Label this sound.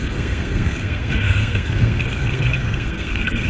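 wind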